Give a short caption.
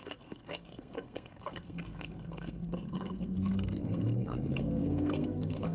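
Close-miked biting and chewing of fries smothered in sauce and melted cheese, a steady run of short mouth clicks.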